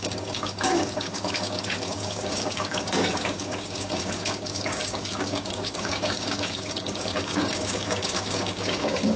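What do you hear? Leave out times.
Chicken pieces simmering in the water they have released in an aluminium kadai, a steady bubbling hiss. A few sharp knocks of the metal spatula against the pan.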